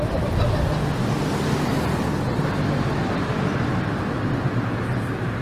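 Fire engine's diesel engine running as the truck drives off down the street: a steady low rumble over road traffic noise.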